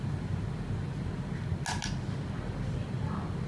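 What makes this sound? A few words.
remote control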